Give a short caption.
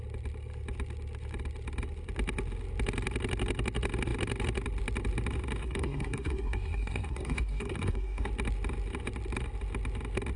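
1974 Cessna 172's Lycoming O-320 four-cylinder engine and propeller running at taxi power, heard from inside the cockpit as a steady, vibration-laden rumble.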